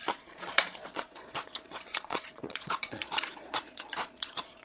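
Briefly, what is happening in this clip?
Close-miked mukbang eating of kimchi ramen with dumplings and ham: steady wet chewing and lip smacks.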